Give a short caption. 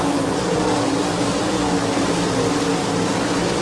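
A field of 410 sprint cars racing on a dirt oval, their 410-cubic-inch methanol V8 engines rising and falling in pitch as the cars come round and pass.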